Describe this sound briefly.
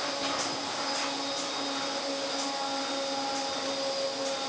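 Z 6300 electric multiple unit heard from inside the passenger car while running.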